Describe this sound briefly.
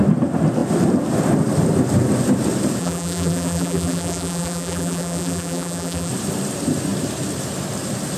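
Heavy rain pouring steadily onto a street, heard from inside a car, with vehicles driving through the water.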